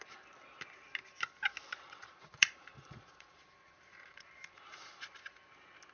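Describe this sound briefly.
Plastic clicks and light knocks from a Baofeng UV-5R handheld radio's case being pried and flexed by hand as the tight-fitting housing is worked loose.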